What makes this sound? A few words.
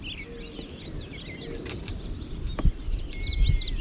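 bird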